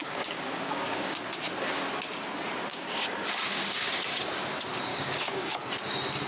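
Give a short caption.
Long knife chopping and shaving the husk off a young green coconut on a wooden chopping block.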